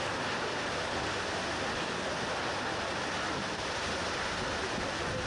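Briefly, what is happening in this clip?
A large waterfall pouring into the sea close by: a steady rushing noise, mixed with wind buffeting the microphone.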